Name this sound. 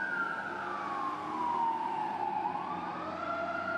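fire truck siren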